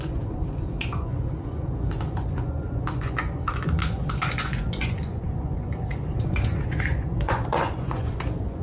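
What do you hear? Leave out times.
Eggshell crackling and clicking as a cracked egg is pulled open over a ceramic bowl, with scattered light taps.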